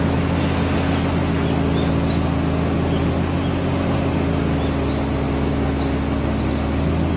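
Car driving at a steady speed: an even engine hum with tyre and road noise, and a few faint, short high chirps on top.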